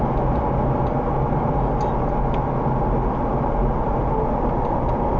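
A car driving, with steady road and engine noise and a few faint, irregular ticks.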